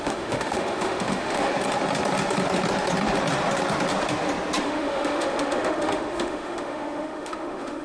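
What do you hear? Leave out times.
Gauge 1 brass model steam locomotive (KM1 class 18.2, 18 201) running past on its track: a dense run of sharp clicks from the wheels over the rail joints, over the hum of the drive.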